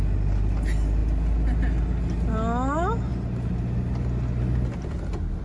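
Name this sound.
motorhome engine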